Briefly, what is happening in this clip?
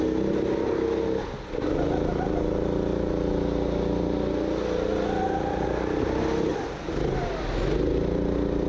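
Go-kart motor heard from the driver's seat, rising in pitch as the kart accelerates, with about five short drops where the driver lifts off for corners.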